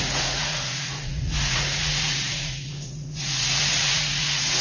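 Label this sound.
paint roller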